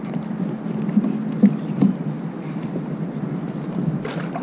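Rustling and handling noise as someone moves through grass and scrub carrying a fishing rod, with scattered small clicks and one sharp click about two seconds in.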